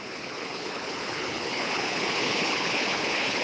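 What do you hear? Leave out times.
Waterfall cascading over a steep rock slope.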